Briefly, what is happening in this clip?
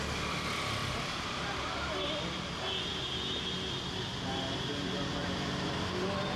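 Road traffic passing on the street: a steady engine hum with several vehicles going by one after another, each swelling and fading.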